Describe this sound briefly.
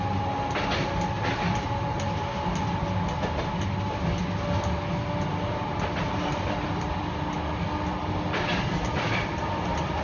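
Toyohashi Railroad Mo 3501 tram running on street track, heard from inside the driver's cab.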